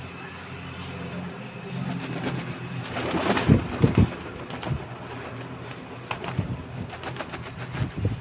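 Domestic pigeon cooing, with a few loud thumps about three and a half seconds in and a quick run of clicks near the end.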